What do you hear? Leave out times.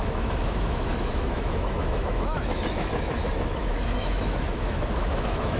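Freight train of flatcars loaded with open-top containers rolling past at close range: the steady, loud noise of the cars' wheels on the rails.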